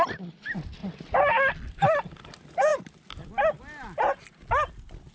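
Beagles baying on the hunt, a string of short, arching yelps about every half second to second, with one longer cry about one and a half seconds in. This is the hounds giving tongue as they work the rabbit's scent.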